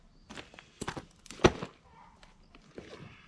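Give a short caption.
Footsteps and knocks of a person moving around inside a shipping container and stepping out onto gravel.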